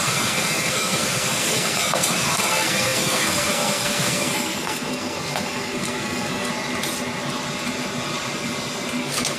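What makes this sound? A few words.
tongs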